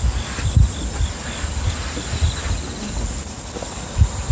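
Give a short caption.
Insects chirping: a steady high buzz with trains of quick, evenly repeated chirps that come and go, under occasional low thumps and rumbles.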